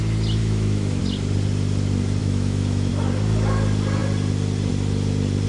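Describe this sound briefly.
Short high chirps over quiet outdoor background.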